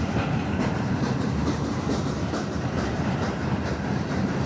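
Freight train cars (covered hoppers and tank cars) rolling past: a loud, steady rumble of steel wheels on rail, with a rapid clickety-clack as the wheels cross rail joints.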